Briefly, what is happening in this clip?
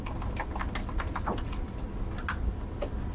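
Typing on laptop keyboards: scattered, irregular key clicks.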